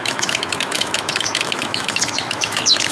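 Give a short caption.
Small birds feeding at a metal tray: a continuous run of rapid pecking and seed-cracking clicks, mixed with house sparrow chirps.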